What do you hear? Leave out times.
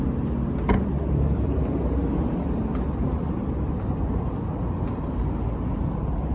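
City road traffic.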